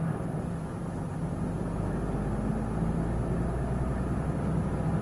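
Truck's diesel engine running with a steady low hum as the lorry drives slowly away.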